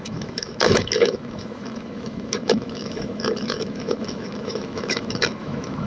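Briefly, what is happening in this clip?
Bicycle clattering and rattling over the road, with metallic jingling ticks and knocks over a steady rush of wind and tyre noise, played at double speed.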